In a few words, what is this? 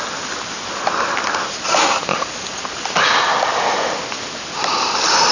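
breathing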